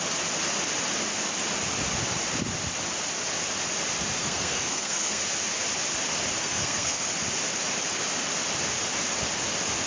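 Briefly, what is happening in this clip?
Heavy rain falling steadily, an even hiss.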